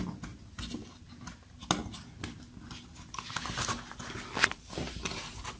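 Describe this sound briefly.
Irregular small clicks and handling rustle as thermostat wires are pushed into the push-in terminal connectors of a Nest Learning Thermostat base, the terminal buttons pressing down as each wire goes in.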